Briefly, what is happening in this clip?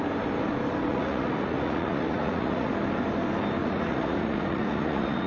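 Eagle Model 10 coach's diesel engine running under way.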